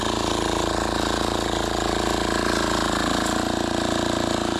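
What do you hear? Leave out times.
Diesel walk-behind tractor engine running steadily.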